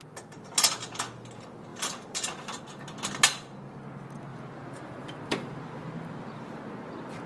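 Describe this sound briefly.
A shop's glass door and a padlocked metal folding security gate being handled: a string of sharp clicks and metal clanks.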